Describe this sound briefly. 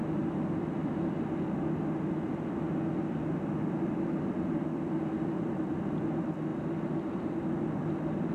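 Steady cabin noise of a twin-engine jet airliner in cruise, heard from inside the cabin: the even drone of the jet engines and rushing air, with a low hum running through it.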